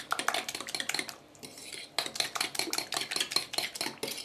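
Metal fork whisking a runny batter in a porcelain bowl: quick, even clinks of the fork against the bowl, about seven a second, with a brief pause a little before halfway.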